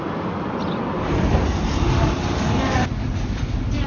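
Steady low background rumble of outdoor ambience, changing in character about a second in and again near three seconds in.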